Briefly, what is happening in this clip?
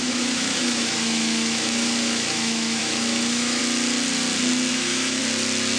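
Carbureted 372-cubic-inch small-block Chevy V8 running on an engine dyno at wide-open throttle, engine speed climbing slowly through the pull. It is fed by an undersized 20-gallon-per-hour mechanical fuel pump, and it is running lean: fuel pressure has dropped under one psi and power is falling off.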